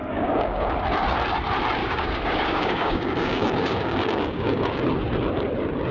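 Saab 35 Draken's turbojet running on afterburner as the jet climbs away: a loud, steady jet roar that swells about half a second in, with sharp afterburner crackling through the middle.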